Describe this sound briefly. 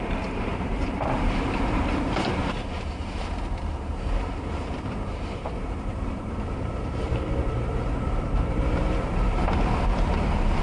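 Car driving through city streets, with steady engine and tyre noise heard from inside the cabin and a few scattered sharp knocks and clicks.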